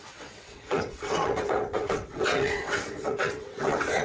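Work boots stepping down the rungs of an aluminium extension ladder: a series of uneven knocks and scuffs, starting about half a second in.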